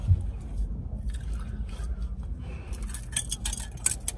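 Glass soda bottle being worked open: a run of sharp metallic clicks and clinks against the glass in the second half, loudest just before the end.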